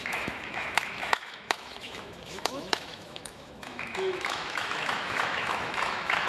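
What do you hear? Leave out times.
Table tennis rally.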